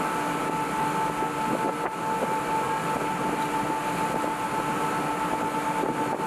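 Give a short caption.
Boat engines running steadily at cruising speed, a constant drone with an unchanging high whine, over rushing water and wind on the microphone.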